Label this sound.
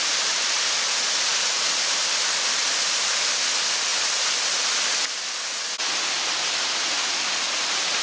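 waterfall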